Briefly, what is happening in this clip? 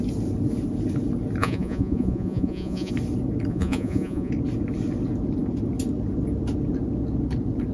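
A cat crunching dry kibble, scattered crisp bites and chews over a steady low background hum.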